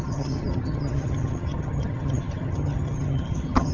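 Small birds chirping in short high calls, over a steady low rumble of wind on the microphone, with scattered faint sharp clicks.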